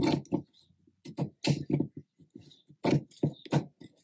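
Pinking shears cutting through cotton lining fabric, a series of short crunching snips in three quick runs: two near the start, four in the middle and three near the end.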